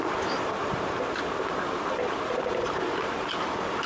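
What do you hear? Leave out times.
Close-up mouth sounds of a person eating noodles.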